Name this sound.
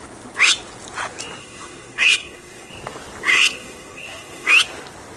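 whistle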